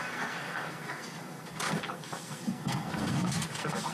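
Noise of a conference hall as people move, with a few sharp knocks: one about two seconds in and several near the end, the last ones the loudest.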